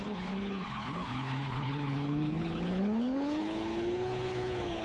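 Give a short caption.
Drift car engine held at high revs, its pitch swinging up and down as the throttle is worked through a long smoky slide, with the rear tyres squealing and skidding.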